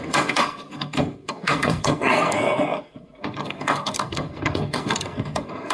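Screwdriver turning a screw into the metal expansion-slot bracket of a PCIe network card in a PC case: irregular metallic clicks and scrapes, with a short pause a little past halfway.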